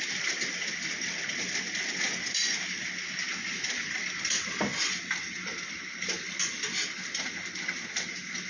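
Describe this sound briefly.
Rain and hail falling: a steady hiss with irregular sharp clicks of hailstones striking hard surfaces.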